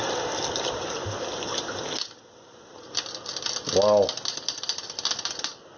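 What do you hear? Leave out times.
Beer poured from a bottle into a hot pot of fried vegetables to deglaze them, hissing and sizzling loudly as it hits the pan.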